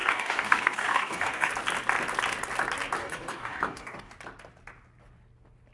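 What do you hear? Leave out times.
Audience applauding.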